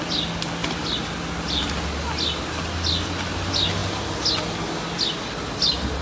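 A bird repeating one short, high, falling chirp about every second or less, over a steady low hum.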